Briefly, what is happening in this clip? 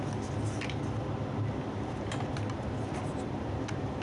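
Fingers handling a plastic toy belt buckle, giving a few light clicks and taps over a steady low hum.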